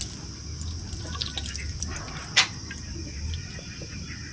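Hot cooking oil being ladled out of a steel wok and poured into a small metal pot: faint dripping and trickling with small scrapes, and one sharp metal clink of the ladle about two and a half seconds in.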